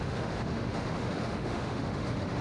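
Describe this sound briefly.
Riding at highway speed: a steady rush of wind over the microphone with a low engine drone underneath, unchanging throughout.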